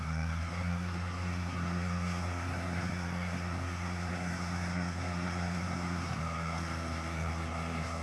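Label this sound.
tractor engine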